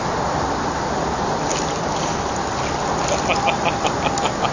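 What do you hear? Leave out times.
Steady outdoor background noise at the lakeshore.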